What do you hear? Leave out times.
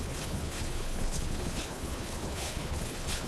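Scissors snipping through a sheet of EVA craft foam, with scattered sharp clicks and the handling of cardboard milk cartons.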